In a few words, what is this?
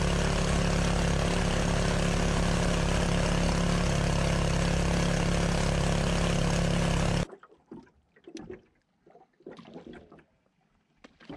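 boat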